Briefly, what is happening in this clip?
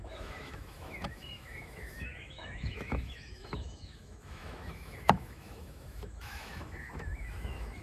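Long thin wooden rolling pin rolling out thin dough on a round wooden board, with irregular knocks of the pin against the board. Small birds chirp in the background.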